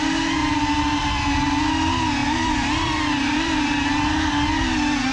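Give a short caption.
GEPRC CineLog 35 cinewhoop's four brushless motors and ducted propellers whining, the pitch wavering up and down with throttle as it flies.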